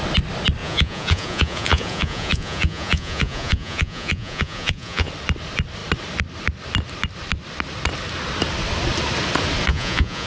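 Steel rock hammer tapping lightly and quickly on stone, about three sharp clinks a second, chipping the rock around a fossil clam. The tapping pauses for nearly two seconds near the end, then picks up again.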